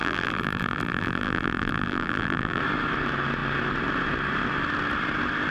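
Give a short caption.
Dirt-track modified race car's V8 engine at racing speed, heard from on board the car.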